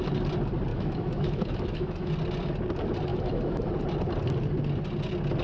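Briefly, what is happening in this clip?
15-inch gauge steam locomotive River Irt hauling its train, heard from the footplate: a steady running noise of the engine and wheels on the rails.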